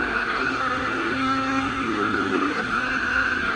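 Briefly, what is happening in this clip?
Wolf GB08-Honda sports prototype's Honda engine heard onboard at racing speed. Its pitch climbs slowly in each gear and drops sharply at each gearshift.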